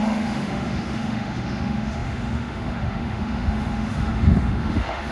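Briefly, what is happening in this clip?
Dennis Elite 6 refuse collection lorry driving away.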